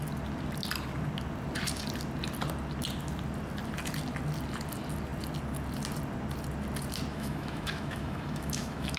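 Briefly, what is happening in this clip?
Close-up eating sounds: chewing and biting on soft-cooked chicken feet, with scattered sharp clicks and smacks, a few of them loud, over a steady low hum.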